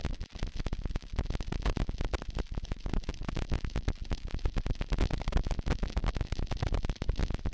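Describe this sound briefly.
Harsh noise wall: a loud, dense wall of distorted static noise that never changes in character, heaviest in the low end and broken by many momentary dropouts.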